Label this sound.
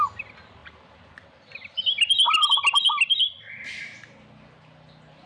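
dove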